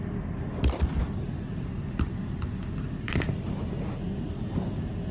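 A few sharp clicks and knocks from handling: one at the start, one about half a second in, a small one in the middle and a quick double knock a little before three and a half seconds in, over a faint steady hiss.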